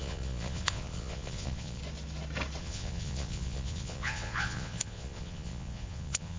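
A steady low rumble, with a short high whining animal call about four seconds in and a few sharp clicks.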